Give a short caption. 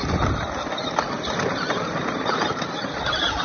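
Two small youth ATVs driving over a gravel and dirt track.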